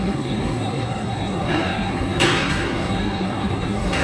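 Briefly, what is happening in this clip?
Dust extractor unit's blower running with a steady whine.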